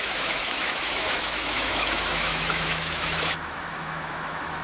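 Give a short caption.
Water running down a narrow stepped stone channel, a steady rushing.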